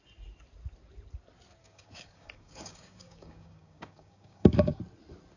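Knife cutting through raw apple: scattered small clicks and crunches, with one heavy thump about four and a half seconds in.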